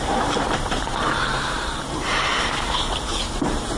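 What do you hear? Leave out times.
Paper stickers being shuffled and handled: soft rustling in patches, with a few light clicks.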